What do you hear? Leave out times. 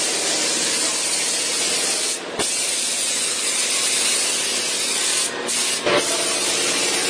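Gravity-feed paint spray gun hissing steadily as it sprays paint onto car body panels, breaking off briefly a few times.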